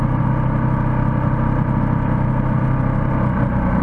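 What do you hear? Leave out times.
Motorcycle engine running at a steady cruising pace, heard from on board the bike, with wind noise rumbling underneath.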